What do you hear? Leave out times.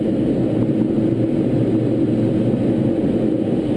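Steady in-flight drone of a T-38 Talon twin-jet trainer, engine and rushing-air noise picked up by a camera on board, with a low hum running through it and no change in level.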